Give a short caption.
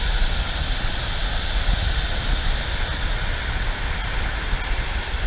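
Steady rushing of river water cascading over a small waterfall, an even hiss with no breaks, over a low fluttering rumble on the microphone.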